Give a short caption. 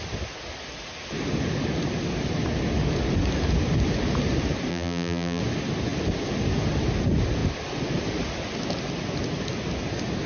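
Hurricane-force wind and torrential eyewall rain: a continuous rush of heavy rain with strong gusts buffeting the microphone in deep rumbles.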